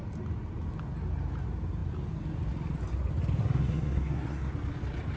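Engine of a small Hyundai light truck driving slowly past close by. Its low rumble swells to its loudest a little past the middle.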